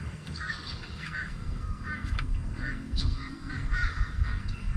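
A bird calling repeatedly, short rise-and-fall notes about every half second that come faster toward the end, over a low rumble.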